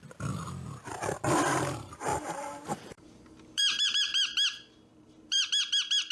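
A loud, harsh animal cry, followed by two quick runs of high, evenly repeated chirping calls from parrots, scarlet macaws, about seven calls a second.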